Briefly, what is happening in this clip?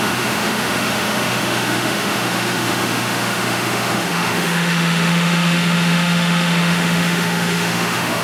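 Old John Deere tractor engine running steadily under way, heard from the driver's seat.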